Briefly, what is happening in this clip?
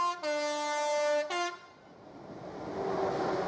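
Class 66 diesel freight locomotives' horns sounding multi-tone sequences: quick runs of short blasts switching between pitches, with a few longer held notes.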